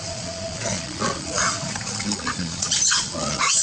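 Long-tailed macaques calling, with two loud, shrill screeches close together near the end and a few softer calls before them.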